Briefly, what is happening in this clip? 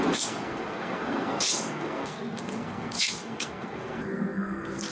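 Water running and splashing into a plastic bucket of torn waste-paper scraps, soaking them to make paper pulp.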